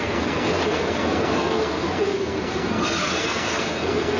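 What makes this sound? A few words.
freight train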